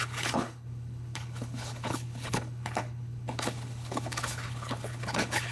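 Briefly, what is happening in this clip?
Cardboard miniatures box and its packaging being handled and opened on a tabletop: scattered taps, scrapes and rustles.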